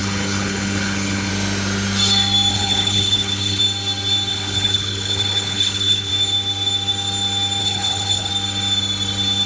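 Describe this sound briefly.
CNC router cutting sheet stock with its spindle at 24,000 rpm: a steady high whine over a low hum.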